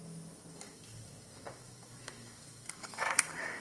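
Tarot cards being gathered up off a glass tabletop: faint scattered ticks of cards sliding and tapping, with a brief louder flurry of clicks about three seconds in as the deck is stacked.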